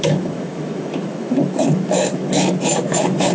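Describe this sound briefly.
Ratchet spanner clicking as it undoes a nut holding the mower's rear roller: a single click.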